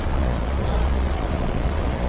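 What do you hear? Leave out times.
Steady din of city road traffic heard from above the street: double-decker buses and cars running below.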